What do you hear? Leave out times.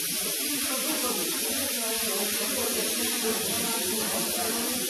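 Plasma cutter cutting metal, with the steady loud hiss of the arc and its air jet.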